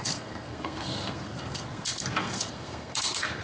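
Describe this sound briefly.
Hand ratchet wrench clicking in short irregular runs as it is swung back and forth, tightening a nut that holds an iron handle in place.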